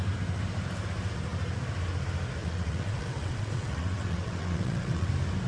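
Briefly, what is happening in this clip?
Honda PCX scooter's single-cylinder engine idling, a steady low hum.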